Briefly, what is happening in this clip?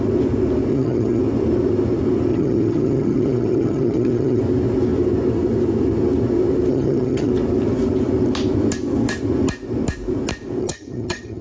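A steady low roar.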